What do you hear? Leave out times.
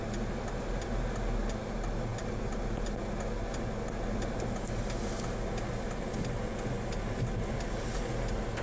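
Car running, heard from inside the vehicle: a steady hum of engine and road noise.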